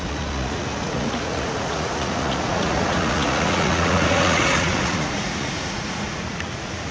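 Steady street traffic noise with a low rumble, swelling a little around the middle as a vehicle passes, then cutting off suddenly near the end.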